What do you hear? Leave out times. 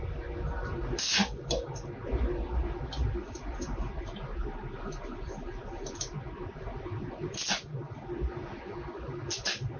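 Torch brazing a small metal ring joint: a low, steady torch rumble with several short, sharp hissing spits at irregular intervals as the filler rod melts in.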